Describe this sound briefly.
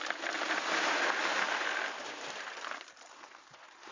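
Stiff broom scrubbing and scraping across a wet concrete slab in several long bursts that stop abruptly, with a few sharp clinks.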